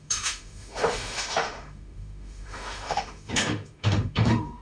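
Scattered light knocks and rustles of small household items being picked up and handled on a glass-topped coffee table, in a few separate bursts about a second apart.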